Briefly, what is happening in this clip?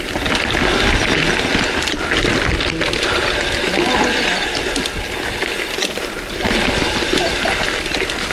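Wind rushing over the microphone and gravel-bike tyres rolling over rough dirt, a steady rumbling rush with occasional sharp clicks and knocks from the bike over bumps.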